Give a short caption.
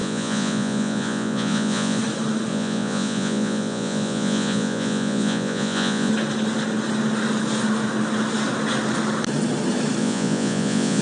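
Steady kitchen ambience at a tantuni pan: meat sizzling on the hot steel pan as an even hiss, over a constant low machine hum, with a few faint clicks.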